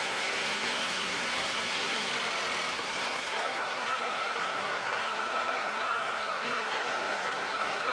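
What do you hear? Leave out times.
Wheel loader's diesel engine revving up and down as its log grapple lifts and carries a heavy log.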